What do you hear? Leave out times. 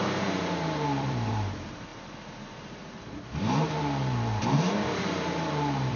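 2014 Jeep Cherokee Trailhawk's 3.2-litre Pentastar V6, heard at the dual exhaust tips, revved in park.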